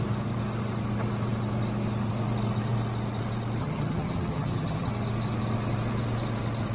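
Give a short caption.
Diesel engine of a Tigercat wheeled skidder running at a steady speed, heard up close at its open engine bay, with a steady high whine over the engine note.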